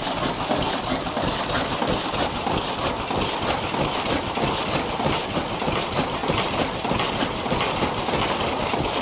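1927 Atlas three-cylinder diesel tug boat engine running steadily, with a rapid, even clatter of knocks.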